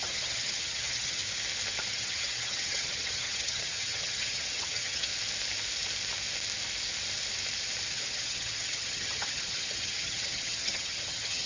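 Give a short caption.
Thin slices of raw pork sizzling steadily on the hot ridged plate of an electric grill pan, with occasional small pops of spitting fat.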